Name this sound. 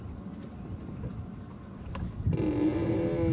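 human voice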